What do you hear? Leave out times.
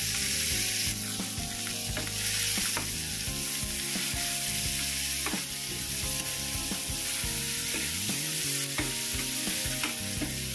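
Chopped shallots, garlic, chilies and tomatoes sizzling in hot oil in a nonstick wok, with a spatula stirring and scraping against the pan in short ticks and knocks.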